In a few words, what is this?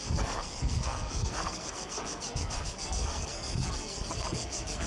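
cicada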